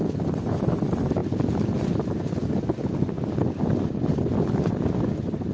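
Steady wind buffeting the microphone on a small boat at sea, a continuous low rumbling noise.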